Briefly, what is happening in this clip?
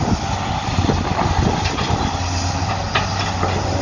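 SANY SY215C hydraulic excavator's diesel engine running steadily while the machine dumps soil into a dump truck, swings back and digs. Short clunks from the bucket and boom.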